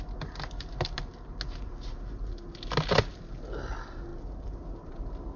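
Gloved hands handling a beehive's outer lid: scattered light clicks and crinkling, with a louder cluster of knocks about two and a half seconds in.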